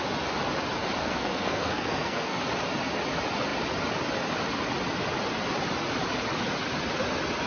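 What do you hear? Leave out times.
Whitewater of the Urach waterfall's stream rushing over rocks in a steady, unbroken roar of running water.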